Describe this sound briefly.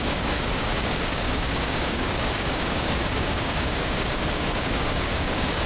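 Steady, even hiss of background noise in a voice recording, with no other sound.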